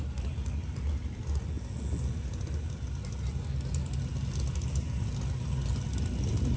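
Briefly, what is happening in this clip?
Drag-racing car engines.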